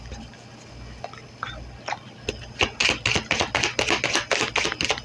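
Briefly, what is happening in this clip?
Deck of cards being shuffled by hand.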